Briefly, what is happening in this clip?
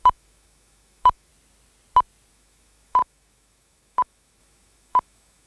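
Countdown-leader beeps.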